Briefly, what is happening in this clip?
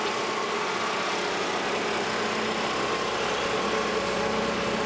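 Engine of a KMI Sea-Lift hydraulic boat trailer running steadily with a constant hum while it hauls a sailboat up the ramp.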